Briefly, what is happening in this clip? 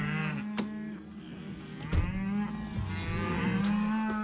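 Several Red Angus cattle mooing in answer to being called, long calls overlapping one after another.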